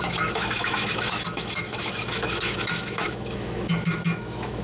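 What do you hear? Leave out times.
Wire whisk stirring and scraping against a stainless steel saucepan of heating milk and cream, whisking in cinnamon.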